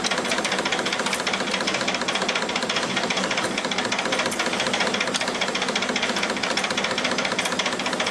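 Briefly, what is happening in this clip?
Simco D-530 CNC spring coiling machine running, a loud, rapid, steady mechanical clatter as it feeds and coils wire.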